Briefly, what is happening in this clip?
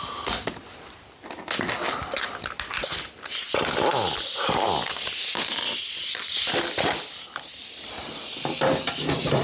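Pneumatic impact wrench on a mower-deck blade spindle nut: clinks and rattles of tools and metal parts.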